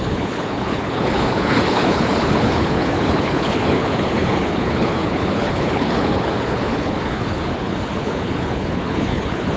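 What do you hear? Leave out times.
Sea surf breaking and washing among rocky shore boulders.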